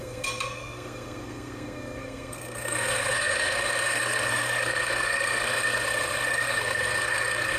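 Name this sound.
bench grinder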